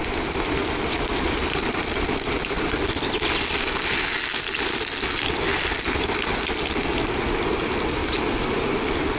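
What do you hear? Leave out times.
Hamburger patty sizzling in hot fat in a camping frying pan over a gas burner, a steady sizzle full of small spitting crackles.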